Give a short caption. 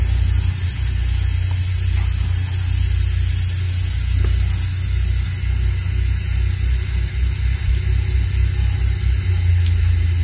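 Water rushing and hissing out of a leaky garden hose while a shallow-well jet pump runs with a low, steady hum, as the pressure tank is drawn down to test whether the pump cycles.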